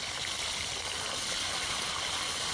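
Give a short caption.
Marinated chicken pieces frying in hot oil in a karahi, sizzling loudly with a steady hiss that starts suddenly as the meat goes into the oil.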